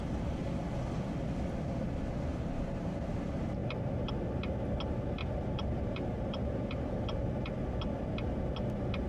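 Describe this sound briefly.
Strong wind in a dust storm rumbling steadily on the microphone.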